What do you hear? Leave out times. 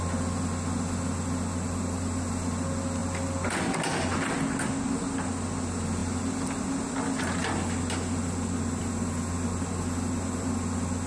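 Komatsu long-arm amphibious excavator's diesel engine running steadily as it digs.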